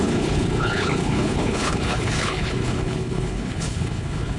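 A low engine drone that slowly fades away, with a few faint high squeaks and light clicks over it.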